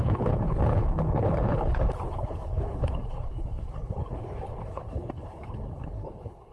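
Muffled underwater water noise picked up by a GoPro in its housing: a heavy low rumble with scattered faint clicks. It fades out over the last few seconds.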